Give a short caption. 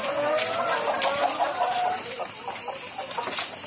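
Caged laying hens clucking and making short, murmuring calls, many birds overlapping.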